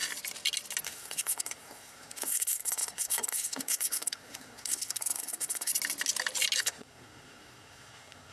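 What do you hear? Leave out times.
A steel trowel scraping and smoothing wet sand-cement deck mud into a sloped shower pre-slope.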